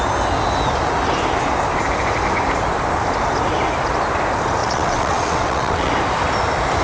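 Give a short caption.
Electric ducted-fan model jet (Arrows Hobby BAE Hawk) whining faintly at a distance, a thin high tone that slides slowly down, over a steady low background rumble.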